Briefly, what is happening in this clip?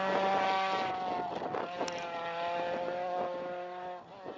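Rally car engine at high revs as the car drives hard along a gravel stage.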